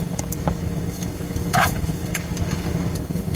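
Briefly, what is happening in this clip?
3D-printed plastic crossbow parts clicking as they are handled and snapped together.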